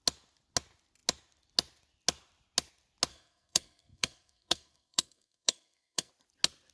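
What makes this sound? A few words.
knife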